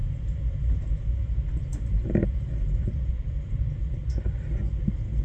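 A few faint clicks of a computer mouse over a low steady hum.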